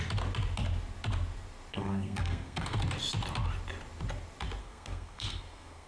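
Typing on a computer keyboard: irregular clicks of keystrokes, with one sharper click about two thirds of the way through.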